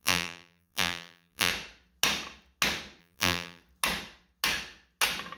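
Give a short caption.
A hammer strikes a deep impact socket set on the outer wheel bearing race in a front wheel hub, driving the race out.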